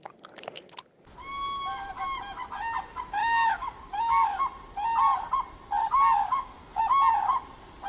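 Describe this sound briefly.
A run of animal sounds: first scattered clicks and rustles with a few short high peeps from a goose and goslings foraging.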